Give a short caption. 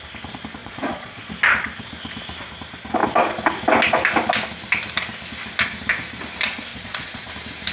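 Fenugreek seeds frying in hot sesame oil in a pan: a steady sizzle with irregular crackles and pops as the seeds toast.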